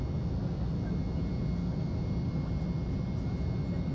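Cabin noise of an Embraer 195LR jet airliner in flight, heard from a window seat over the wing. The GE CF34-10E turbofans and the rushing air give a steady deep roar, with a thin, steady high whine over it.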